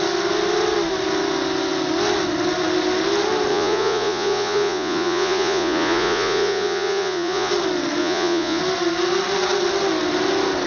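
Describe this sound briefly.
ZMR250 racing quadcopter's four DYS BE1806 2300KV brushless motors spinning 5-inch bullnose props. They run as a loud, steady buzzing whine whose pitch wavers up and down constantly with the throttle.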